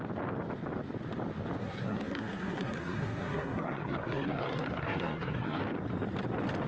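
Loud, steady wind buffeting the phone's microphone while riding along a road, with no clear engine note above it.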